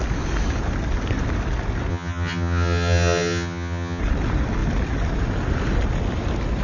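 Wind buffeting the microphone: a steady low rush of noise. About two seconds in, a brief higher hiss lasts about a second.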